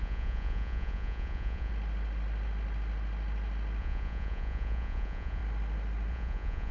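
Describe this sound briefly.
Tugboat's diesel engines running steadily under load as it tows a container ship's bow away from the berth on a taut line, a constant deep drone.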